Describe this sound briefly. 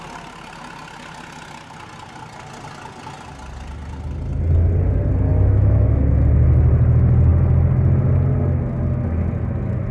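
An engine running with a knocking beat.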